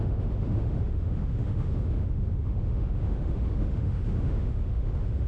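Steady rumble of road and wind noise from a vehicle driving along a highway, heaviest in the low end and unchanging.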